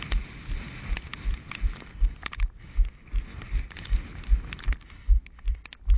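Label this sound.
footsteps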